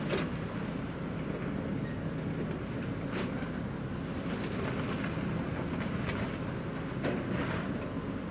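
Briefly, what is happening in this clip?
Kobelco hydraulic excavator tearing apart a wood-framed building.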